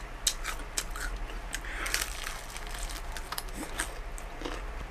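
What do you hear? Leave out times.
A person biting and chewing crispy fried chicken close to the microphone: many small crisp crunching clicks.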